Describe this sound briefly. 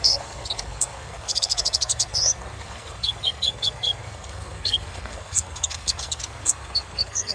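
Kolibri ninja (purple-throated sunbird) singing: a fast, almost unbroken stream of thin, high chirps and short sliding whistles, broken by quick rattling trills.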